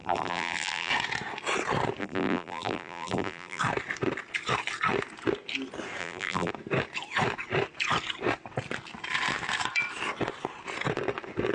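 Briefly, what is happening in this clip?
Close-miked eating of a soft green jelly: rapid wet chewing and lip-smacking clicks.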